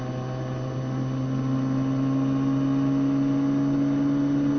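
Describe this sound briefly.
Brabham BT21 one-litre Formula 3 car's engine at full throttle, heard onboard: a steady note that climbs slowly in pitch as the car gathers speed.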